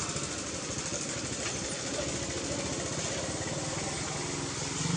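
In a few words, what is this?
engine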